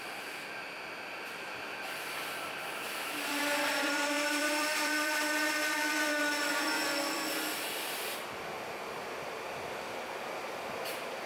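SEPTA Silverliner V electric commuter train pulling into the station alongside the platform. From about three seconds in, a steady pitched whine with several overtones rises over the rushing noise of the train. It stops about seven and a half seconds in, and the overall noise drops back soon after.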